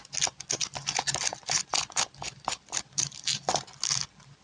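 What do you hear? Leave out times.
Foil wrapper of a Kinder chocolate egg being crinkled and peeled open by hand, in short crackling and tearing bursts with silent gaps between them.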